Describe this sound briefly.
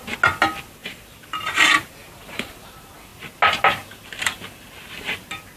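Steel mason's trowel working a brick column: quick sharp taps and short scrapes on brick and mortar.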